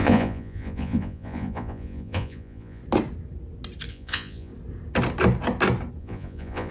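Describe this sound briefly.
Irregular small clicks and taps of hardware being worked by hand: bolts and T-nuts being turned and seated in the slot of the X-Carve's aluminium Y-axis rail to hold a stiffener panel.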